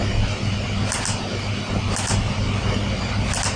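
Computer mouse button clicking, three times about a second apart, each a quick double tick of press and release, over faint room hiss.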